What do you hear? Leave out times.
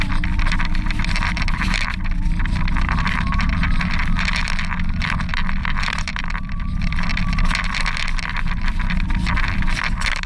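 Steady rolling rumble and rattle of small hard wheels running over paving, dense with clicks. A faint whine wavers slightly in pitch over it.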